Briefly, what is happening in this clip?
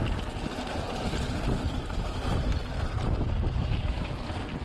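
Wind buffeting the microphone of a bike-mounted camera at speed, over the hiss and crunch of mountain bike tyres on loose scree.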